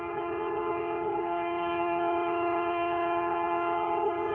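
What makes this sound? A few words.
train horn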